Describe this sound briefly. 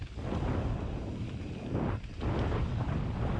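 Wind buffeting the microphone of a mountain bike descending a dirt and gravel trail at speed, mixed with the rumble and rattle of the tyres and bike over the rough ground. The roar drops briefly several times.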